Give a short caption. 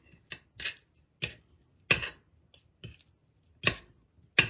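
Metal spoon and fork clinking and scraping against a ceramic plate as fettuccine is tossed, in irregular sharp taps.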